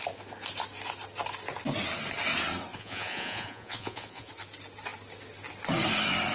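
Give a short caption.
Butcher's knife cutting through a pig's head at the corners of the mouth: scattered clicks and scrapes of the blade.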